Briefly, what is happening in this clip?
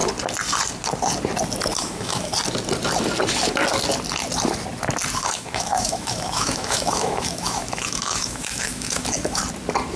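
Close-miked chewing and crunching of cola-flavoured popping candy: a dense, irregular run of sharp crunches and clicks.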